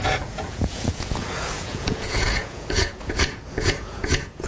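Quick, repeated rasping strokes of a hand tool scraping excess wood putty off a wooden chair rail. The strokes come faster and more evenly in the second half.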